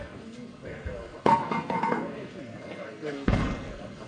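A weight plate is set down on a hard gym floor: a sharp metallic clank with a brief ringing tone about one and a half seconds in, then a duller thud near the end.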